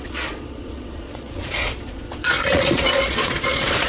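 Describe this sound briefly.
A metal spatula lifting a pupusa off a flat griddle.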